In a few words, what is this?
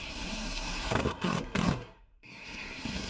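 cordless drill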